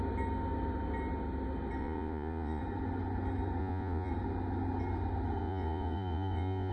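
Union Pacific diesel-electric locomotives of a rock train passing close by over a grade crossing, engines running with a steady heavy rumble. A crossing signal bell rings over it at an even beat, a little more than once a second.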